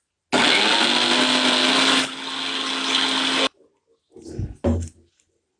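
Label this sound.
mixer grinder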